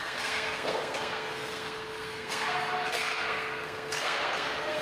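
Ice hockey play in an echoing rink hall: skate blades scraping the ice and sharp knocks of sticks and puck, over a steady hum.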